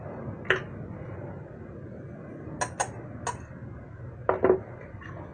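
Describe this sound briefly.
Kitchen utensils clinking against a mixing bowl: about a dozen short, irregular clinks.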